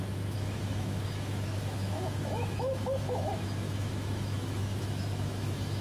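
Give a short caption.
Doves cooing.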